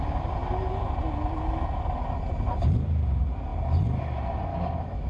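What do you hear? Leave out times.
Westfield V8 sports car's V8 engine heard from the cockpit under hard acceleration.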